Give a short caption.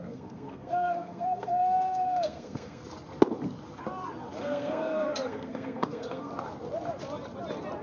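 Players and spectators calling out and chattering at a baseball game.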